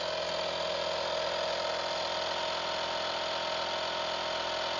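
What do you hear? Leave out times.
Vorolly portable tyre inflator's electric air compressor switching on suddenly and running steadily, inflating a car tyre through the hose on the valve.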